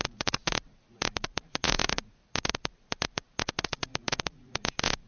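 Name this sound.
clicks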